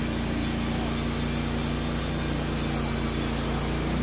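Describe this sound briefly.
Wood-Mizer LT15 band sawmill cutting through a log.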